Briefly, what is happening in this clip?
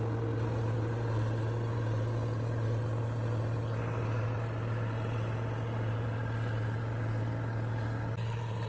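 New Holland combine harvester's diesel engine running steadily under load while it harvests rice, a continuous low drone with the clatter of the threshing machinery over it.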